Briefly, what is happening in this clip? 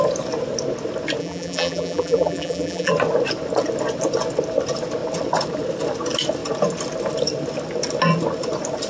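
Wooden spoon stirring a thick chicken, corn and tomato mixture in an enamel Dutch oven.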